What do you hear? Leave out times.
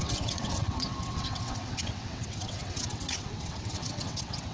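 A nylon cast net being handled on wet mud, its mesh and sinker weights giving scattered light clicks and rattles as small fish are picked out of it.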